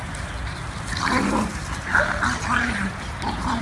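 Small puppies giving short, high yips and barks as they play-fight, a run of several calls starting a little over a second in.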